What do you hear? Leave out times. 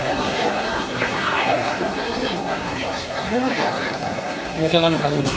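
People talking, voices going on throughout, with no other sound standing out.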